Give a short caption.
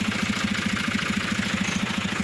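Small red tractor's engine running steadily, a fast even firing beat, heard from the driver's seat.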